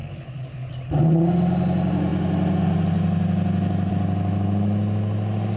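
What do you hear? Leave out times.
Ford 6.0-litre Power Stroke V8 turbo-diesel running and revving in several short clips that start and stop abruptly.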